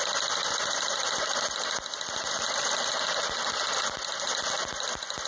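Dodge Stratus 2.0 four-cylinder engine running rough with a misfire, while spark leaks through a hole in a spark plug wire and jumps to a grounded test-light probe in sharp, irregular snapping clicks, several a second and thickest about three and a half to four and a half seconds in. The leaking spark is what makes the cylinder misfire.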